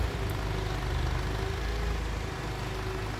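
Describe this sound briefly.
Propane-powered Toyota forklift engine running steadily at low speed as the forklift creeps forward, a low, even rumble.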